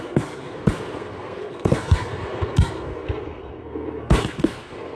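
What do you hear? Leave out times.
Aerial fireworks display.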